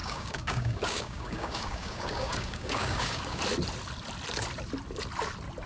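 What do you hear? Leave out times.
Sea water lapping and splashing irregularly against a small outrigger boat's hull and floats, with wind rumbling on the microphone.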